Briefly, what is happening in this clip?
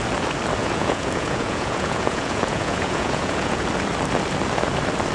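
Heavy typhoon rain pouring down steadily: a dense, even hiss of drops hitting wet ground and standing water.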